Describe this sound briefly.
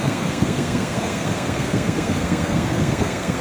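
Steady rumbling hum of a stationary diesel railway inspection car idling at the platform, with a faint murmur of voices.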